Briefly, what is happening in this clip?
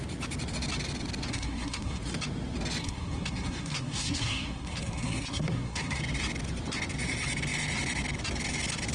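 Coloured pencil scratching and rubbing on paper in steady strokes.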